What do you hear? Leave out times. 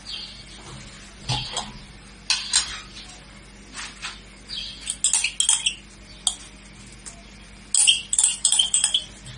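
A wooden spoon scooping tomato paste out of a glass jar over an aluminium pot.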